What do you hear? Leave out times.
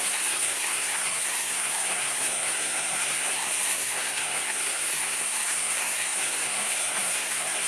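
Waterfall pouring steadily, a constant rush of falling water, with a steady high-pitched hiss over it.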